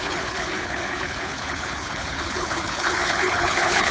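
Radio-controlled F1 tunnel hull race boats running flat out on the water, their motors getting louder about three seconds in as the boats come closer.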